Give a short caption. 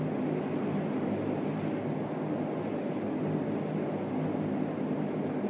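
Bombardier Dash 8 turboprop engines and propellers at takeoff power during the takeoff roll, heard inside the cabin as a loud, steady drone of even tones, over the rumble of the main-gear tyres on the runway.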